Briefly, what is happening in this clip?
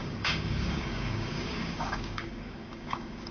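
Hands handling a rigid black cardboard perfume gift box.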